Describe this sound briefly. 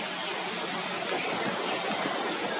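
Steady rush of water flowing over rocks.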